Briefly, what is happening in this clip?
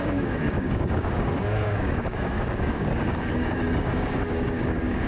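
Mini jet boat's motor running under way.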